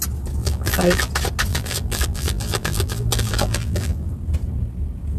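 A deck of tarot cards being shuffled by hand: a quick, irregular run of soft card slaps and flicks that stops about three and a half seconds in.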